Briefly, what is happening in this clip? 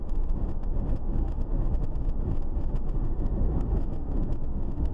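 Steady road and engine noise inside a moving car's cabin, recorded by a windscreen dashcam's microphone.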